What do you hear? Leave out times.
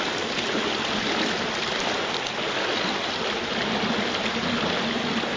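Swimmer's front-crawl splashing in an indoor pool.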